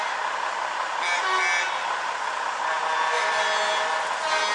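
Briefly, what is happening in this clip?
Steady background noise of vehicles at a truck show.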